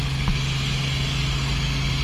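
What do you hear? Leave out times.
Robinson R44 helicopter in level cruise heard from inside the cabin: the steady drone of its engine and rotor, with a strong low hum that holds one pitch throughout.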